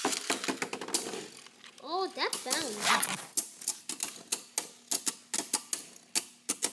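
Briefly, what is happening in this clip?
Two Beyblade Burst spinning tops (Arc Bahamut and Tornado Wyvern) clashing against each other in a plastic stadium. A few louder knocks come first.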